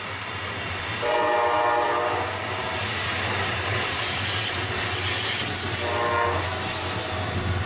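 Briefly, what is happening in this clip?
Diesel locomotive horn sounding five blasts over the noise of a rolling train. The last four fall into a long, long, short, long pattern, the signal sounded when approaching a grade crossing.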